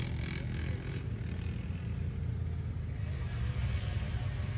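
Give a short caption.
Off-road vehicle engine running while driving.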